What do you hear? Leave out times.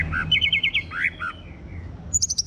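Orange-headed thrush singing.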